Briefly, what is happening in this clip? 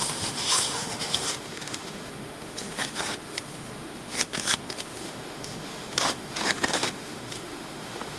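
Handling of camping gear: nylon rustling, a plastic packet crinkling as it is opened, and a small trowel scraping into soil, with many scattered sharp clicks and knocks.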